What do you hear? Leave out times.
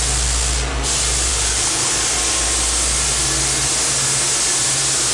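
Continuous-belt floor sander with 60-grit paper and its dust-containment vacuum running loud and steady while resanding a hardwood floor.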